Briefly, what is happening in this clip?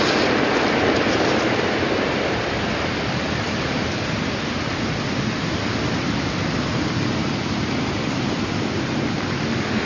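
Heavy surf breaking and washing up a pebble beach: a steady rush of water that swells louder now and then as waves break.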